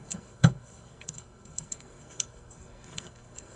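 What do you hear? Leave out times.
Small metal parts clicking and tapping as a fast idle cam is fitted onto a Rochester 4GC carburetor's cast-iron throttle body.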